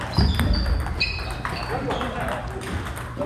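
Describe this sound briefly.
Ping-pong balls clicking sharply off paddles and tables in irregular runs, from this rally and several others going on at once, over the chatter of voices.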